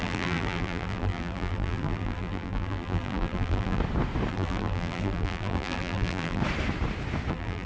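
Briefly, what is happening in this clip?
Indian Railways passenger coach running over a steel truss railway bridge.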